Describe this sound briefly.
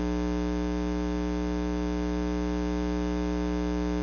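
Steady electrical mains hum: a low buzz that never changes.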